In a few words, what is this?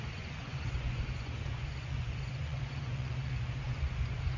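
trolling motor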